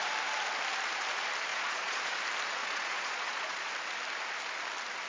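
Live comedy audience applauding after a punchline, the clapping slowly dying down.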